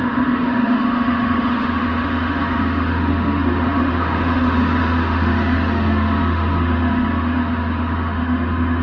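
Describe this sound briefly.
Gong ringing continuously, an energetic, dense wash of many overlapping tones with no single strike standing out.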